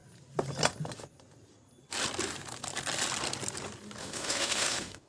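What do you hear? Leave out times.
Leaves crinkling and rustling as they are packed down into a clay pot.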